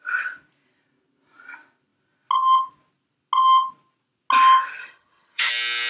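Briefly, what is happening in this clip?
Interval workout timer counting down.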